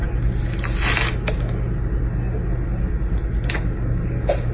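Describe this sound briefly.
Pomelo segment membrane being torn and peeled off by hand: short, scattered tearing and squishing rasps.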